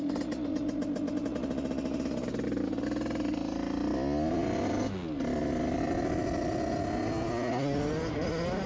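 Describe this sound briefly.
Derbi Senda's two-stroke engine, fitted with a Stage6 88cc kit and a Voca Cross exhaust, running hard at high revs. Several times the pitch drops and climbs again as the throttle is shut and reopened.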